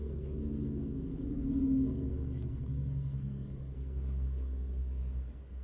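A low, steady rumble with a droning hum over it, starting abruptly; the hum fades out about four and a half seconds in while the rumble carries on.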